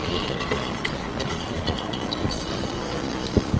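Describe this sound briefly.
Low, indistinct chatter of people's voices with a few soft knocks and clicks, like a microphone or objects being handled.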